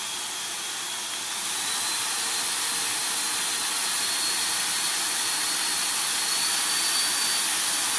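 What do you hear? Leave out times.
2,400-watt PETACARE dog force dryer's blower running, a rush of air with a thin motor whine.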